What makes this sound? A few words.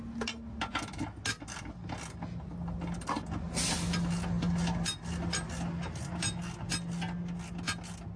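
ratchet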